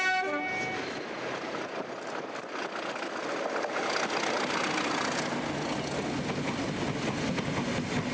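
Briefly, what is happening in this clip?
Class 37 diesel locomotive with its English Electric V12 engine hauling a train, its rumble growing steadily louder as it approaches.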